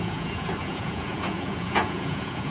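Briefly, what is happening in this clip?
Heavy diesel engines of a JCB excavator and a tipper truck running while the excavator loads soil.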